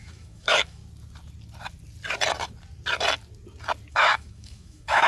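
Metal spoon stirring gram flour, spices and a little water in a terracotta bowl, scraping against the clay as it works the dry flour into a thick batter: about five separate scraping strokes at uneven spacing, roughly one a second.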